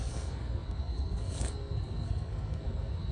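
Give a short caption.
A steady low rumble with a few soft knocks.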